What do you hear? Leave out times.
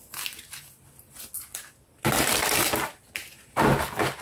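A tarot deck being handled and shuffled by hand: soft rustling of cards.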